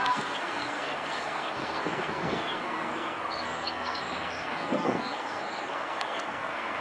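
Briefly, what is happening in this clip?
Small birds chirping again and again, short falling chirps over a steady outdoor background noise.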